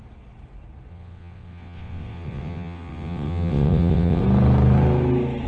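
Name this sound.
car exhaust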